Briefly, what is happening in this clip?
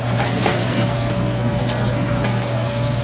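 Graphite pencil scratching across paper as lines are drawn, in a run of short and long strokes, over a steady low hum.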